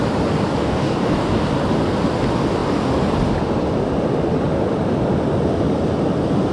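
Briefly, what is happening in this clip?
River water rushing steadily over a fast current, a dense, even roar.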